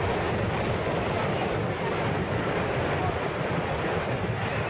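Ocean surf breaking on the beach, a steady rush that swells a little through the middle, with wind buffeting the microphone.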